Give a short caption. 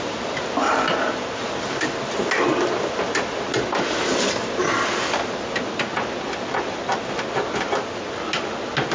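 Scattered light clicks and taps from a plastic under-cabinet light fixture and its wires being handled.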